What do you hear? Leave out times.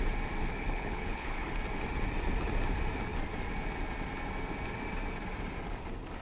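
Traxxas X-Maxx electric RC monster truck driving on gravel, heard from on board: the motor and drivetrain whine glides slowly up and down in pitch with speed, over a steady rumble of tyres on the gravel.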